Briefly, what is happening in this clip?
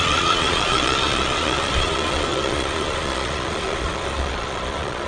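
A Siemens Desiro electric multiple unit pulling away from the platform.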